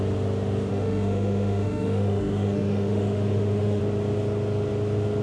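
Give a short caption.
Motorboat engine running steadily at towing speed, its pitch shifting a few times with the throttle, over a rush of wind and water.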